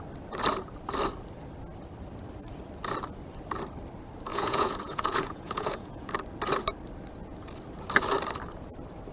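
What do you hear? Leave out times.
Sped-up audio from a black stork's nest camera: a rapid, irregular run of clicks and rattles as the stork shifts sticks in the nest, over a steady high hiss.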